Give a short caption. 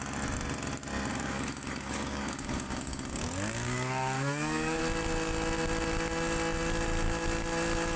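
Two-stroke brush cutter engine running.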